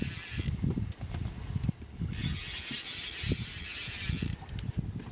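Wind buffeting the microphone with a low, uneven rumble, and a fishing reel's drag hissing as a hooked fish pulls out line: once at the start and again for about two seconds midway.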